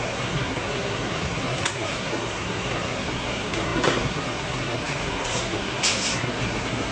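A few short plastic clicks, a knock and rustling scrapes as a child booster seat is handled and stood upright, over a steady background hum like air conditioning.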